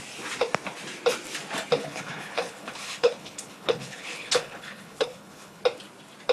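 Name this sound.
clock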